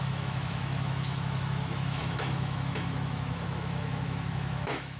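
Clecos being set with cleco pliers into the holes of an aluminium aircraft skin: a few sharp metallic clicks, the loudest near the end, over a steady low hum.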